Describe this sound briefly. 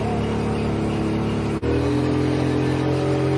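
Small two-stroke moped engine running at steady revs, its rear wheel turning on a roller.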